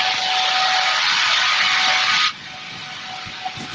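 Worx 20-volt cordless blower running at full power, a steady rush of air with a motor whine. It cuts off sharply about two and a half seconds in, leaving a much fainter whine.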